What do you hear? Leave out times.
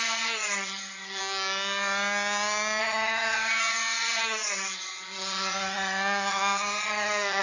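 Control-line model airplane's two-stroke glow engine running at high revs in flight: a steady buzzing whine that sags and rises in pitch a few times as the plane circles and manoeuvres.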